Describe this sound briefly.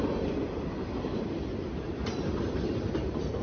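Freight train cars rolling past at speed, a steady rumble of wheels on rail.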